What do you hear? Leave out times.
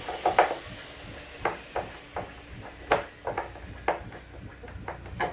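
Hand screwdrivers turning screws in the wooden top panel of a subwoofer cabinet, with irregular clicks and knocks of the tools and hands against the wood.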